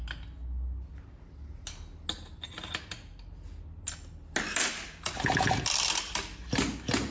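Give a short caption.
Small metal engine parts clicking and clinking under hand work as the cylinder is fitted over the newly ringed piston of a Husqvarna 252RX two-stroke brushcutter engine.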